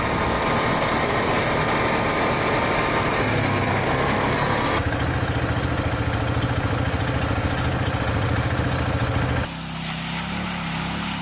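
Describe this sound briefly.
ATV engine running steadily while riding along a trail.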